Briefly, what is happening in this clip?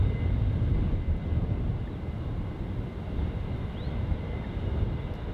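Container freight train's wagons rolling over the rails: a heavy, steady low rumble of steel wheels on track, with a faint thin high whine above it.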